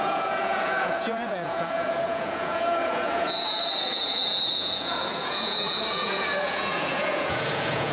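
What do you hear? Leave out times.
Overlapping shouts and chatter of players, coaches and spectators, echoing in an indoor pool hall.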